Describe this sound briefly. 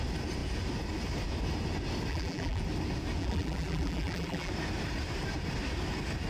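Goods train of open-top steel wagons rolling past close by: a loud, steady rumble of steel wheels on rail that does not let up.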